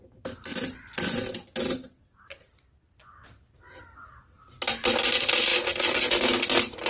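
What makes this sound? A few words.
glass pebbles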